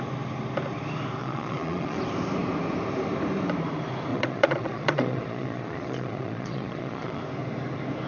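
Garbage truck engine running with a steady low hum, and a quick run of sharp clanks about four seconds in.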